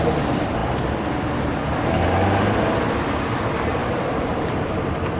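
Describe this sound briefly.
2016 Chevrolet Corvette Stingray's 6.2-litre V8 revving and accelerating, its pitch climbing and dropping again and again as the car is driven.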